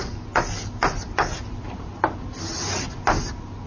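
Writing on a board: about six sharp taps of the writing tip striking the board, with a short scratchy stroke about two and a half seconds in.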